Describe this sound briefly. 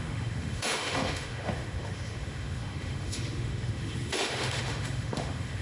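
A heavy rock slammed down onto a fallen motorbike, its plastic bodywork breaking.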